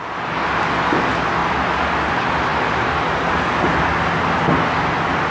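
Steady outdoor city background noise, like distant traffic, with a few dull thumps from fireworks bursting across the city, the loudest about four and a half seconds in.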